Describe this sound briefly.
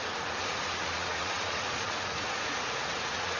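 Gold-mining trommel and sluice running: a steady mechanical rattle from the turning drum and its drive over a constant rush of water and gravel slurry.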